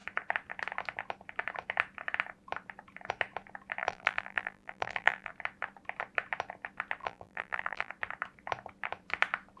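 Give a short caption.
Fast, continuous typing on a LEOBOG Hi75 aluminium mechanical keyboard.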